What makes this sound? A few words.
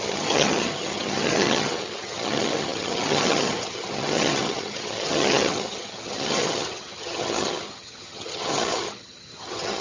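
footsteps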